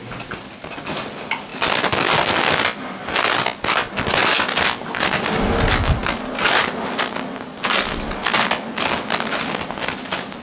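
Metal head bolts clicking and clattering against the head of a Series G diaphragm pump as the head is fitted and the bolts are set in by hand: quick, irregular runs of sharp clicks, with a dull knock about six seconds in.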